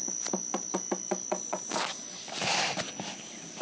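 Plastic Littlest Pet Shop figure hopped along a wooden table: a quick run of light taps, about five a second, then a short rustle.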